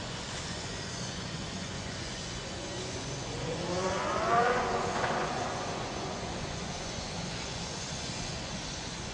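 A motorboat's engine speeding up as it passes, its pitch rising and loudest about four and a half seconds in, over a steady low rumble of other engines and water.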